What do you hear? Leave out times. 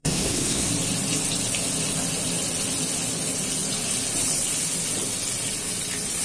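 Prawns frying in hot oil in a wok.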